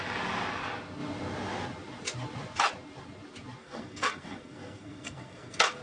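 Sharp mechanical clicks, about one every second or so, from a robot arm's gripper working as it picks small M6 screws and nuts out of a bin, with a short rushing noise in the first second.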